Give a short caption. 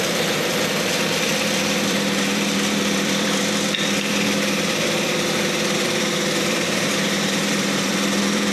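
Crane truck's engine running steadily while the crane works, its pitch shifting slightly now and then.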